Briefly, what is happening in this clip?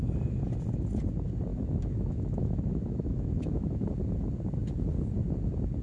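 Steady low rumble inside a car's cabin while it waits in traffic: the engine idling.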